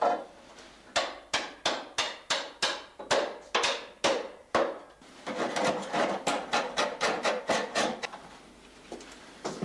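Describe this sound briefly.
A cooper's hammer striking a hoop driver to drive the hoops down on a wooden barrel.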